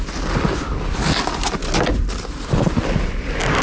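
Footsteps crunching in fresh snow, about four uneven steps.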